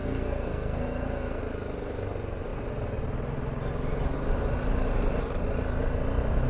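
BMW G310GS motorcycle's single-cylinder engine running as the bike rides slowly along a rough dirt street, getting gradually louder as it picks up speed.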